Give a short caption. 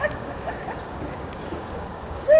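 An animal calling from the woods.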